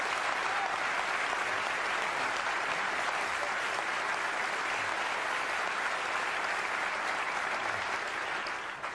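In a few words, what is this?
applause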